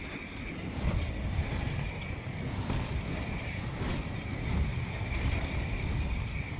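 YT Capra carbon mountain bike ridden fast downhill on a leaf-covered dirt trail: tyre roar and wind rumble on the GoPro microphone, with scattered knocks and rattles from the bike over the bumps.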